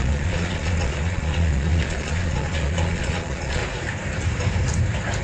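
Rain falling steadily, with many small drops tapping close by over a low steady rumble.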